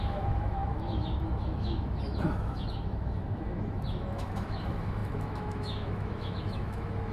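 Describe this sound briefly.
Sparrows chirping: a run of short, high chirps, often two or three close together, over a steady low background rumble.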